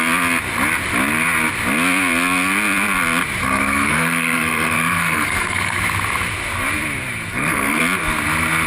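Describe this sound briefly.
Motocross bike engine revving hard, its pitch climbing through each gear and dropping at the shifts, over and over.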